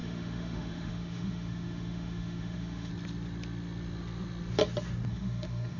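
Steady mechanical hum of running cafe equipment, with a few light clicks and one sharp knock about four and a half seconds in as a plastic drink cup with its lid is handled on the counter.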